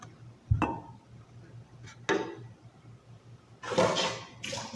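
Hard objects being set down and handled on a kitchen counter. Two separate sharp knocks are followed near the end by a longer clatter and rattle.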